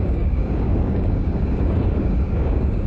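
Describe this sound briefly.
Steady, loud engine noise: a deep rumble with a thin, steady high whine over it.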